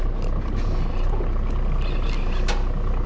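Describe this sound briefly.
A boat's engine running steadily with a low hum.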